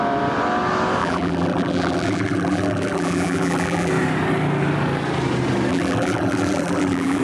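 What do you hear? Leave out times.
Several V8 dirt-track stock cars racing around the oval together, their engines running loud and rising and falling in pitch as they go through the turns.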